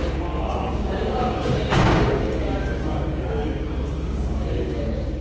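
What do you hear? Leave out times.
People talking.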